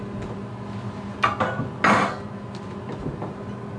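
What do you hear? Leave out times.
Baking pans clinking and knocking as they are handled at the oven.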